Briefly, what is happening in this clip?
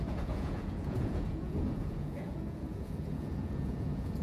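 Steady rumble of a moving CTA 2600-series rapid-transit car, heard from inside the car: wheels on the rails and motor hum.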